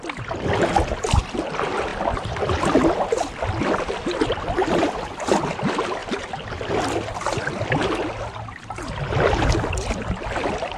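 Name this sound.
kayak paddle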